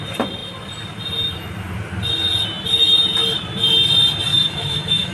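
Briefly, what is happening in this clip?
Road traffic outside.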